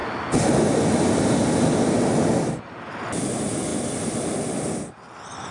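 Hot air balloon's propane burner firing in blasts: a loud rushing hiss comes on suddenly about half a second in and cuts off sharply about two seconds later. It fires again shortly after, cuts off once more near the end and comes back on.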